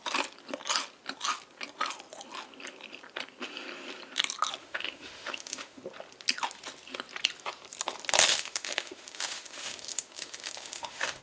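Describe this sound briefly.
Biting and chewing a chocolate-glazed, cream-filled flaky pastry: irregular crisp crunches of the layers with chewing between.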